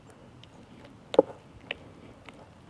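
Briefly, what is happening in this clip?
A metal spoon stirring powdered sugar and sulfuric acid in a glass tumbler, with scattered sharp clinks against the glass.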